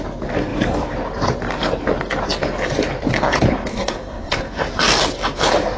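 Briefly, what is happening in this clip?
Close-miked eating.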